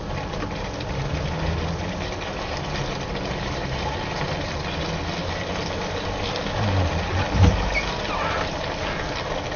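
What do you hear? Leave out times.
Potatoes simmering and bubbling in white wine in a frying pan.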